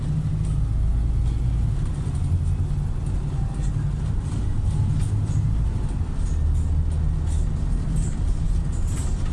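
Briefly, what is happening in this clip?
Volvo B5TL double-decker bus driving, heard from inside the lower deck: a steady low engine and driveline drone that rises and falls as the bus pulls away and slows. Light rattles from the fittings run through it.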